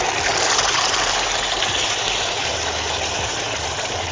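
Tomato sauce sizzling as it hits hot olive oil and garlic in a wok, a steady hiss that slowly dies down.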